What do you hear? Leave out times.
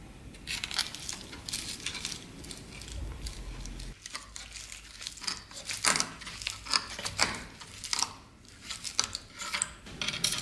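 Metal clanking and scraping as a steel bar pries the old wire off a rusty axe head held in a bench vise.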